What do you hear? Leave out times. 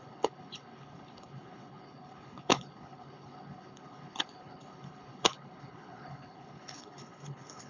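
Hands working at a taped cardboard box to get it open.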